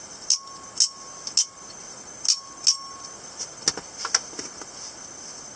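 Spring-loaded automatic folding knife snapping its blade open and shut: five sharp metallic clicks in about two and a half seconds, each with a short ring, followed by a few softer clicks.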